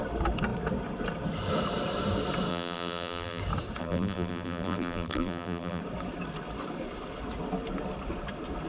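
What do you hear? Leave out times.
Scuba diver breathing through a regulator, heard underwater through the camera housing.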